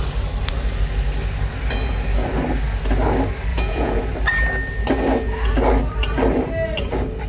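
Metal spatula stirring and scraping a thick masala paste around an aluminium kadai as it sizzles. The strokes come about twice a second, with a few sharp clicks of metal on the pan.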